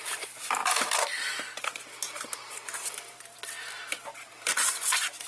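A rigid cardboard gift box and its foam insert tray being handled as the tray is lifted out: soft scraping with a few sharp clicks and knocks about a second in and again near the end.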